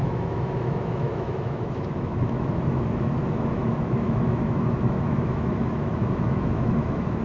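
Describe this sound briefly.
Road and engine noise heard inside a moving car: a steady low rumble and hiss.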